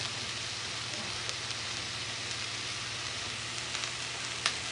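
Peppers, onions and mushrooms sizzling in a cast iron skillet as they sweat, an even, steady frying hiss, with a faint low hum underneath.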